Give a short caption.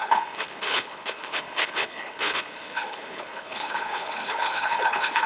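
Wooden spatula scraping and stirring dry coconut pieces as they roast in a nonstick kadai, with light sizzling.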